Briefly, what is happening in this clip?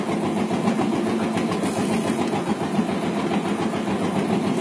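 A boat's engine running steadily, a continuous low drone with no change in pace.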